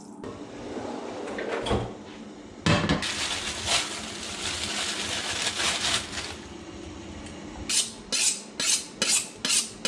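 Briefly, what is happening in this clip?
Kitchen handling.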